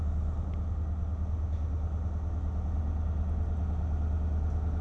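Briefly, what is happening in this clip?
An InterCity 125 (HST) arriving slowly.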